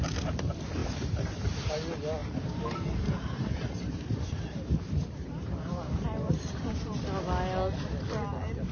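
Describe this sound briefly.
Continuous low rumbling noise from Kilauea's erupting lava fountain, mixed with wind buffeting the microphone.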